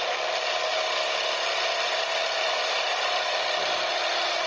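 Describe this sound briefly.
Model steam engine with an alcohol-fired boiler running under steam: a steady hiss with mechanical running noise.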